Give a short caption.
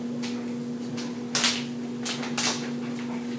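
Plastic water bottle being handled and flipped: scattered light taps and clicks.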